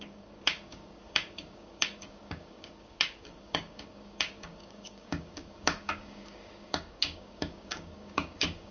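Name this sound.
slime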